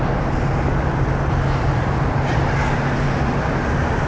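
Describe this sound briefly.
Steady freeway traffic noise: cars passing at speed on a flooded road, with tyres hissing through standing water.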